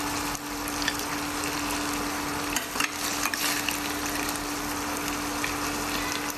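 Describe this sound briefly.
Braised pork in shrimp paste still sizzling in a hot stainless steel pan on a just-switched-off induction cooktop, with a few clinks and scrapes of the spatula against the pan as the meat is scooped out. A steady hum runs underneath.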